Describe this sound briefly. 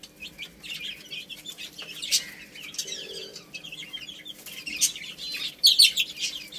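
Baby chicks peeping continuously: many short, high-pitched peeps overlapping, with a faint steady low hum underneath.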